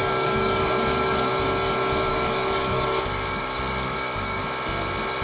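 SnowJoe iONAir battery-powered cordless air compressor running steadily with a low pulsing beat, near the end of filling its tank to 115 PSI.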